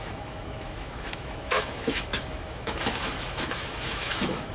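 A few light knocks and rustles from a cardboard box being handled, over a quiet room background.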